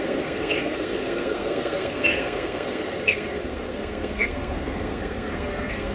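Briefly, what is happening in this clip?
Small bird chirping.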